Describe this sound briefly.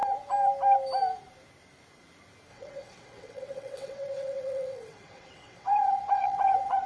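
Bangkok-strain zebra dove (perkutut) singing.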